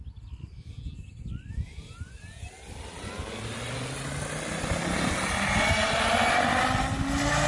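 Electric RC helicopter with an Egodrift brushless motor spooling up: the motor whine and the rotor sound rise steadily in pitch and loudness, then level off about six seconds in as it lifts into a hover.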